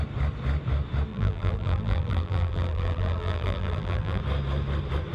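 New Holland 8970 tractor's diesel engine running steadily at low revs, with a deep, even throb, as the tractor moves slowly across the track.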